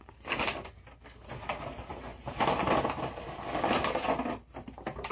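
Paper rustling and crinkling on and off as a letter is handled and small items are taken out of a mail envelope.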